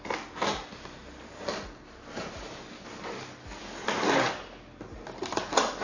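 Large cardboard TV box being opened by hand, its tape and flaps pulled and worked along the top edge: an irregular run of cardboard scrapes and rustles.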